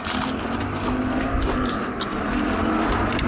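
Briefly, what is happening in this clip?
Scattered clicks and scrapes of hands handling wiring and connectors in a car's engine bay.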